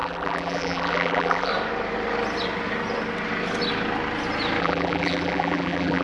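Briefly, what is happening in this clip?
Metropolitan Police Eurocopter EC145 helicopter flying low and passing nearly overhead.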